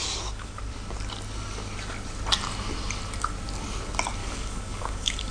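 Close-miked eating sounds of a man chewing mouthfuls of corned beef hash, with short wet mouth clicks and smacks scattered through.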